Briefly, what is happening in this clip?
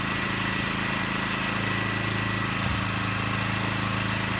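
Small gasoline engine on the portable truck scale's frame, driving its hydraulic power unit, running steadily at a constant speed.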